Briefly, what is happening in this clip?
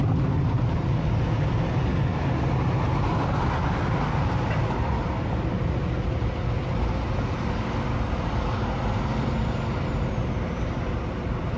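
Heavy diesel engine of a fire department tower ladder truck running as the truck pulls out and drives off.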